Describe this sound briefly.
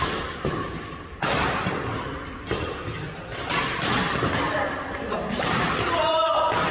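Badminton rally: sharp smacks of rackets hitting a shuttlecock at irregular intervals, about seven in all, with the thuds of players' footwork on the court in a large hall.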